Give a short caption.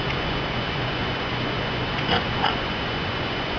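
Scattered sharp clicks and knocks of gear being handled in a fishing boat, a dozen or so spread irregularly over a steady faint hum.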